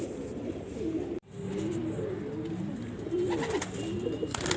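Domestic pigeons cooing, many low overlapping coos. The sound cuts out for a moment about one and a half seconds in, and near the end a burst of rapid clicking comes over the cooing.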